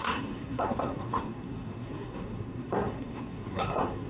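Several light clicks and taps, about six spread irregularly over a few seconds: a spoon and spice jars being handled and set down on a kitchen counter.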